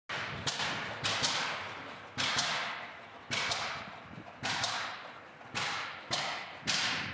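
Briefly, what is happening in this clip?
Large antique tractor's engine running slowly under way.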